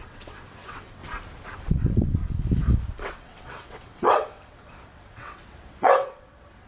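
A dog barking: two loud single barks about two seconds apart in the second half, with a few fainter ones before them. A low rumble on the phone's microphone about one and a half seconds in.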